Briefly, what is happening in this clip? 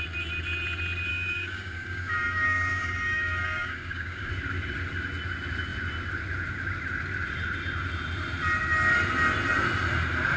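Motorcycle engines and road noise heard from a rider's bike in a moving group of motorcycles.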